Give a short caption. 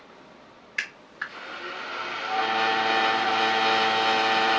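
Somfy motorised venetian blind's tubular motor raising the blind.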